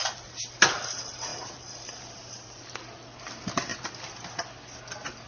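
Stunt scooter rolling on a concrete walkway, its wheels going with a steady rumble. There is a sharp click about half a second in and a few lighter clicks later on.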